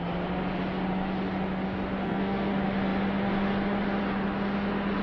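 Heavy semi-truck diesel engine running steadily, a constant low hum with a wide even rumble over it.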